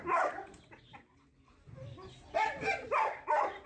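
A dog barking in quick runs of about three barks a second, breaking off about a second in and starting again after a pause of over a second.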